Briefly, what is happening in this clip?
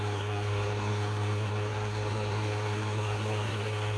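Heavy diesel engine idling: a loud, steady, deep hum that does not change.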